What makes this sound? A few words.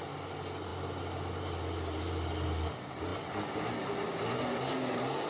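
dump truck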